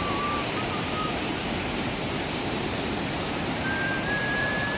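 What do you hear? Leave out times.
Langfoss waterfall pouring down a steep rock face over boulders, a steady rushing of water.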